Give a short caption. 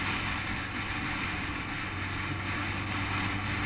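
Small-displacement motorcycle engine running steadily at road speed, with wind rushing over the mounted camera.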